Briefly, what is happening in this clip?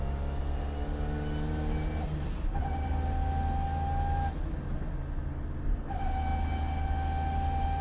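Toyota AE86's four-cylinder engine, loud from inside the cabin: a few quick rises and falls in revs.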